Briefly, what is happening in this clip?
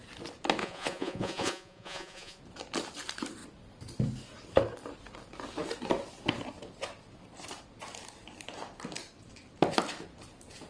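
Packaging being handled by hand: plastic wrapping crinkling and cardboard boxes rubbed, shifted and set down, with irregular rustles and a few sharper knocks.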